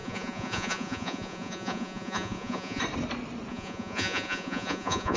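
Scattered light metallic clicks and ticks of steel parts and tools being handled on a Bridgeport R8 milling-machine spindle held in a vise, a few sharper clicks in the second half, over a faint steady hum.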